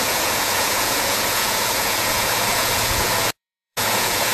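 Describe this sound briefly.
Ornamental waterfall pouring down a stone wall into a pond, a steady rushing of water.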